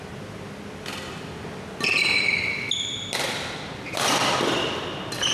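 Badminton rally: rackets striking the shuttlecock in a string of sharp hits about once a second, starting about one and a half seconds in, with sneakers squeaking on the court floor between them.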